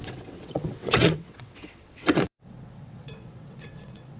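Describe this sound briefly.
Hands squeezing, stretching and pressing slime: a dense run of wet clicks and pops.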